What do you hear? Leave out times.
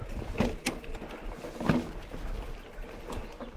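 E-mountain-bike tyres rolling and crunching over loose stones, with many scattered clicks and knocks of gravel and rattling bike parts. Under it runs a faint steady whine of the e-bike's motor.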